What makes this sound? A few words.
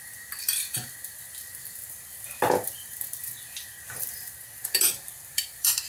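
cutlery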